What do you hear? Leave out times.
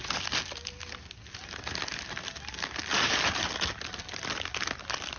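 Gift wrapping paper being torn off and crumpled by hand, in irregular rips and crinkles.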